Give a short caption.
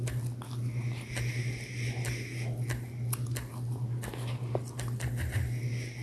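Soft, irregular clicks and taps of typing on a phone's on-screen keyboard, over a steady low hum.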